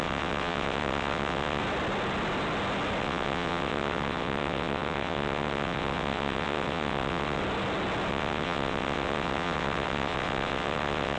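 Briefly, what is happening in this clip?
Loud, steady drone of a radio-controlled model airplane's motor and propeller mixed with wind rush, picked up by a camera mounted on the plane in flight. It has a constant low hum underneath and does not change in pitch.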